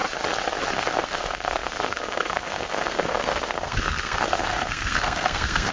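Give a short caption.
Heavy rain pouring onto a river's surface, a steady dense hiss of countless drops.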